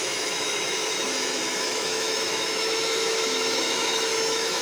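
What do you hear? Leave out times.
Handheld electric mixer running steadily with a constant motor whine as it churns a thick mash in a pot.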